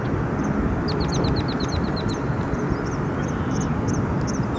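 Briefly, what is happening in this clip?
Small birds calling over a steady low rumble. Short high chips repeat throughout.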